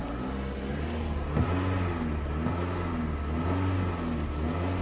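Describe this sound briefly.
Toyota 1ZZ-FE four-cylinder petrol engine running at about 2000 rpm on light throttle, its speed wavering up and down. Solvent has been poured into the cylinders to decoke the piston rings.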